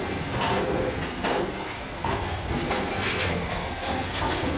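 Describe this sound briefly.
Moving passenger train heard from inside the carriage: a steady rumble with frequent irregular clicks and knocks.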